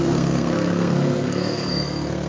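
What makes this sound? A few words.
vehicle engine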